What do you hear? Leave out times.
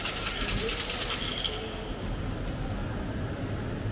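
Outdoor ambience with a steady low hum and voices in the background.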